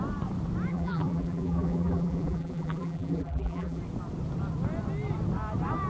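Distant players and spectators shouting and calling across a soccer field, short unintelligible calls throughout, over a steady low hum and some wind on the microphone.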